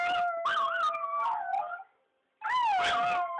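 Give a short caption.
Small dog howling over and over, about nine long drawn-out howls, each sliding down in pitch and separated by short breaths.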